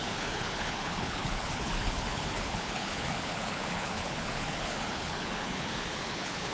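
Steady rushing of flowing creek water, an even hiss without breaks.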